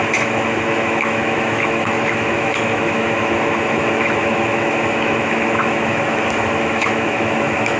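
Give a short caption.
Close-up eating sounds of a lomi noodle mukbang: wet chewing and slurping of noodles.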